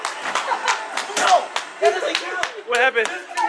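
A quick, irregular run of sharp knocks and slaps, several a second, with voices and laughter coming in during the second half.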